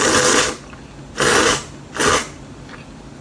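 Noodles being slurped, three loud slurps in quick succession, the last one shorter.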